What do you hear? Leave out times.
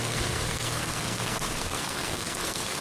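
Gentle, steady rain falling in a forest.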